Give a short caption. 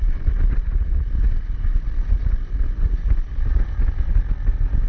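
Bajaj Pulsar NS200 motorcycle riding at speed: its single-cylinder engine under a heavy rush of wind on the helmet camera.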